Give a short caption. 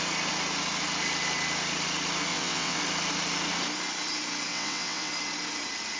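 Wood-Mizer LT40 Wide portable band sawmill cutting through an oak cant, its engine at high revs and the band blade hissing through the wood in one long steady pass.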